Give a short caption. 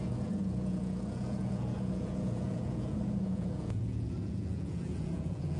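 Alfa Romeo GTV6 touring car's V6 engine idling with repeated throttle blips.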